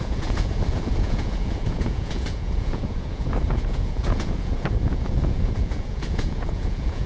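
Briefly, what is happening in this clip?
Passenger coaches of a locomotive-hauled train running at speed, the wheels clacking over rail joints again and again over a steady rumble, heard through an open carriage window.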